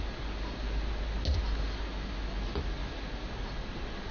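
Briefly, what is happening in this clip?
Computer keyboard keys being typed in a quick run of about six strokes.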